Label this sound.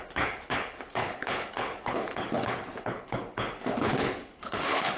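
hammer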